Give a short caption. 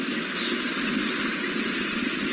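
Open safari vehicle's engine running steadily as it drives along a dirt track.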